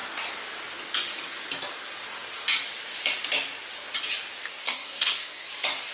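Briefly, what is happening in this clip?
Pad thai frying in a wok with a steady sizzle, punctuated by repeated sharp clanks and scrapes of a metal spatula against the pan.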